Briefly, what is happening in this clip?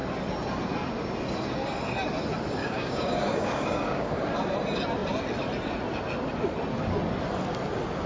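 Indistinct voices over a steady low rumble of hall ambience.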